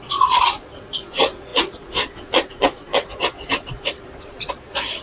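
Close-miked eating: a wet slurp as fingers are sucked clean, then chewing with sharp wet mouth clicks about three a second, and a short breath near the end.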